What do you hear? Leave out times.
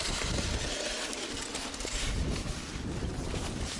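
Sled being towed across bare ice, a continuous rough scraping rumble from its runners, with a few sharp clicks.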